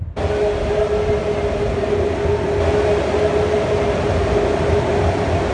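Many swimmers splashing in an indoor pool hall: a steady wash of noise with a steady hum over it, starting suddenly just after the start.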